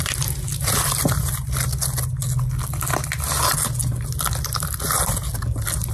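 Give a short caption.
Glossy yellow slime being squeezed, folded and stretched by hand: sticky crackles, clicks and small pops as it is worked.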